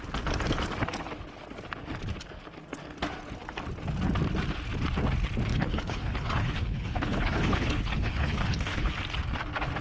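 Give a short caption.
Mountain bike descending a loose dirt and rocky trail: tyres crunching over gravel and the bike rattling over bumps, with gusts of wind rumbling on the microphone as speed builds.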